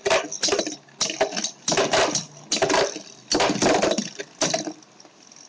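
Two Beyblade Metal Fusion spinning tops, Lightning L-Drago and Storm Pegasus, clashing with each other and against the plastic stadium wall just after launch. It is an irregular run of sharp clacks that dies away about four and a half seconds in.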